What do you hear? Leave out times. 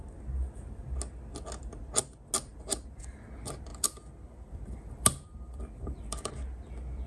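Small irregular clicks and taps from a Sirui B-00K ball head as its quick-release clamp is worked by hand and the red safety-lock button pressed.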